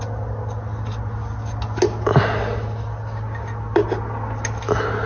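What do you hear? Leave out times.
Light clicks and taps of small metal fuel return line fittings being handled and worked at on top of diesel injectors.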